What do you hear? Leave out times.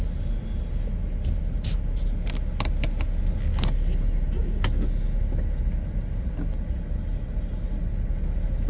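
Car driving, heard from inside the cabin: a steady low rumble of engine and road noise, with a few scattered clicks.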